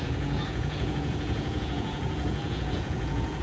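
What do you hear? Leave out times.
Small engine of a train-mounted herbicide sprayer rig running steadily, over the low rumble of the work train rolling along the track.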